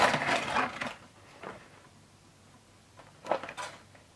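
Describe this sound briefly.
Clear plastic blister packaging and a cardboard box being handled and opened: crinkling and crackling plastic with sharp clicks, in about five spells with quiet between.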